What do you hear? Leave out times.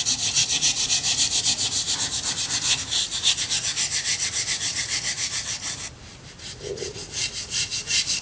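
Steel wool scrubbed back and forth on a small metal ring clamped in a vise.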